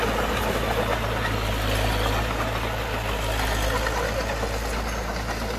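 Heavy construction machine's diesel engine running steadily.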